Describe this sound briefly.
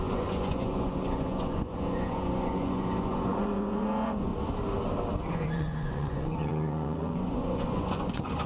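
BMW E36 325i's inline-six engine under hard driving, heard from inside the stripped cabin.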